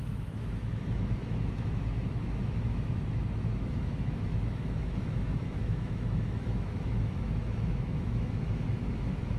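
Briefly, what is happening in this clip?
Heavy harvest machinery running steadily with a low engine hum.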